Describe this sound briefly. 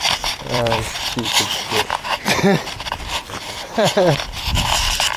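Men laughing and making short, breathy, wordless vocal sounds, some sliding in pitch, over a hiss.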